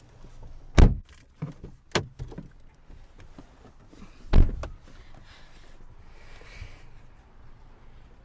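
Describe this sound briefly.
Thunks and knocks of a car door being opened and shut from inside the car.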